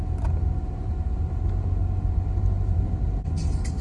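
Car driving, a steady low rumble of engine and road noise, with a quick run of sharp clicks or rattles near the end.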